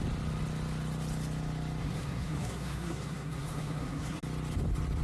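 A motor-driven sprayer pump runs with a steady low hum while a hose lance hisses out a water spray onto trees. The sound cuts out for an instant about four and a half seconds in, followed by low rumbling thumps.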